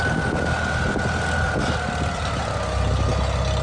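Farmall M tractor's four-cylinder engine running slowly as the tractor backs into a shed, with a few sharp knocks in the first two seconds.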